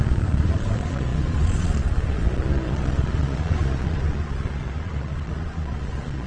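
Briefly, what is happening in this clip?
Street traffic heard while riding through it.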